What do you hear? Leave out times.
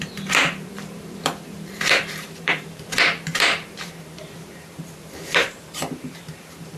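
Kitchen knife cutting peeled raw potatoes into chunks on a wooden cutting board.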